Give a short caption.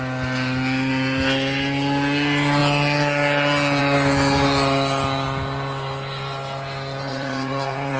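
Propeller-driven RC model airplane's gas engine in flight, one steady buzzing engine note.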